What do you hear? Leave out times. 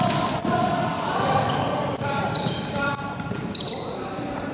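Basketball game in a large, echoing sports hall: the ball bouncing on the court, players' shoes squeaking in short high chirps, and players' voices calling out.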